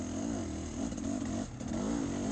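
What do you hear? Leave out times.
Enduro motorcycle engine being ridden off-road.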